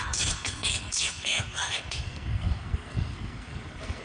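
An elderly woman speaking into microphones in short, breathy phrases for about the first two seconds, then falling silent, leaving faint room tone.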